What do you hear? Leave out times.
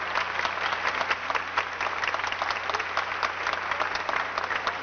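Audience applauding, many hands clapping in a dense, even patter that holds steady throughout.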